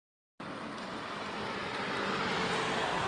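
A V10 convertible sports car driving up the street, a steady engine and road noise that slowly grows louder as it approaches. It starts suddenly after a moment of silence.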